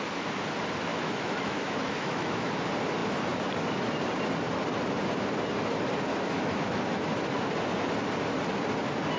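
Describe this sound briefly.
Steady rush of river water pouring over a low concrete dam spillway and churning below it, with a few faint, short high bird calls now and then.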